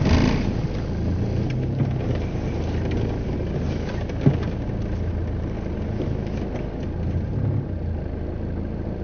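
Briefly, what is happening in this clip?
Car engine and road noise heard from inside the cabin while driving slowly through town: a steady low hum.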